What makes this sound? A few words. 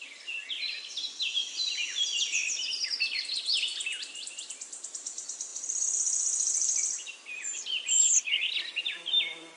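bird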